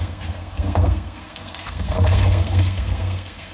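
Fried, batter-coated fish pieces being tipped into a nonstick pan of sautéed onion-tomato masala and turned with a plastic slotted spatula: short knocks and scrapes against the pan, a sharp one at the start, another about half a second in, and a longer run of stirring near the middle.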